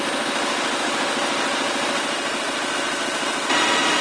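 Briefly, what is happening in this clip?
Solna D 390 web offset printing press running in production: a steady mechanical din with several steady whining tones from the rollers and drives.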